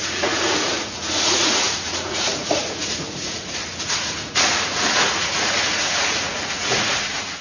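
Kitchen wrap being pulled out of a drawer dispenser, a continuous crinkling rustle full of small crackles, with a sharper crackle about four and a half seconds in; it cuts off suddenly near the end.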